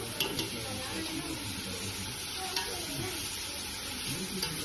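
Sliced onions sizzling steadily in hot oil and ghee in a large aluminium pot while a spatula stirs them, with a few sharp taps and scrapes against the pot. The onions are being fried down until golden brown.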